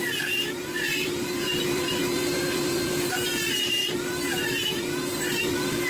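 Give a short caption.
Flex-shaft rotary tool running with a carving bur, a steady high whine.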